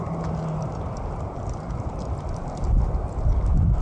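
Light crackling and ticking of a wood fire's glowing embers over a low, steady rumble. From about three seconds in, loud, irregular low thuds come in.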